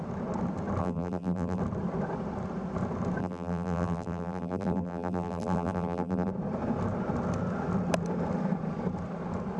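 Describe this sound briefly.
Steady rumble of a snow plow blade on a Suzuki Carry mini truck pushing and rolling heavy snow across pond ice, mixed with the truck's engine running under load.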